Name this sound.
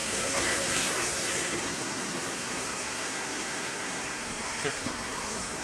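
ocean surf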